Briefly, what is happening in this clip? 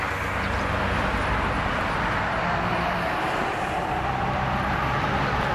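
Road traffic on a busy city street: cars and vans passing steadily.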